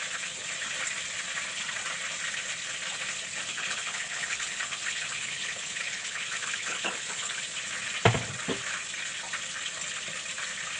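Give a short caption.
Steady hiss of a pot of water simmering on a gas stove, with a bowl of sauce heating in it as a water bath.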